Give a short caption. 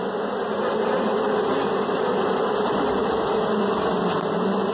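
Many honey bees buzzing around an open hive, a steady, dense hum.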